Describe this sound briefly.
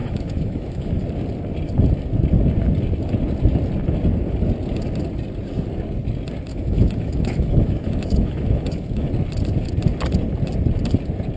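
Bicycle riding over a bumpy dirt trail, picked up by a GoPro carried by a following rider: a steady, dense low rumble from the ground and wind, with a few sharp clicks and knocks from bumps.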